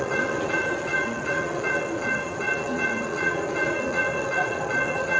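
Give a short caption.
Horn of an approaching Amtrak locomotive sounding long chord blasts for a grade crossing.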